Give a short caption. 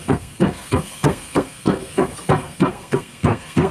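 Wooden pestle pounding rice in a wooden mortar to make rice flour.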